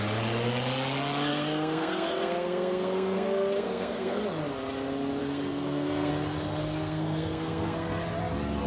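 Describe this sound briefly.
Fiat Marea's engine revved in quick blips at the drag-strip start line.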